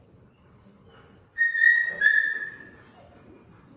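A dog whining: two high, steady whines in quick succession about one and a half seconds in, the second falling slightly in pitch.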